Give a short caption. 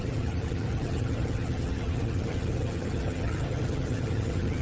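Steady low hum and rumble with a faint steady tone above it, unchanging throughout.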